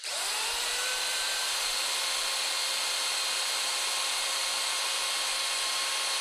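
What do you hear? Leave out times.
Corded compact circular saw motor, with no blade fitted, working: a short squeeze of the trigger that winds down.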